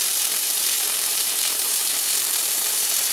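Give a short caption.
Stick-welding arc crackling steadily as a 7018 electrode lays a bead on steel plate.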